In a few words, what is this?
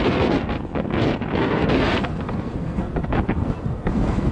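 wind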